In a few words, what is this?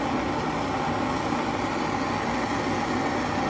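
gas torch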